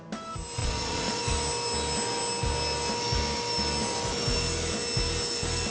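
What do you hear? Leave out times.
Table saw running and ripping walnut and maple boards: a steady whine with the hiss of the blade cutting the wood, shifting slightly as one board gives way to the next.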